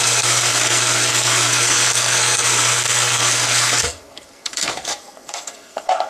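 Electric food processor motor running steadily, blending a raspberry and cream ice cream mixture, then switched off abruptly about four seconds in. A few clicks and knocks follow as the lid comes off, with a short ringing clink near the end.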